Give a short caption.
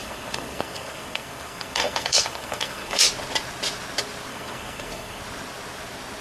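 A few short sharp clicks and small knocks.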